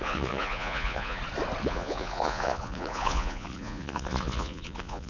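Water splashing and churning as a hooked snakehead thrashes at the surface while it is reeled in on a baitcasting reel, an irregular busy splashing.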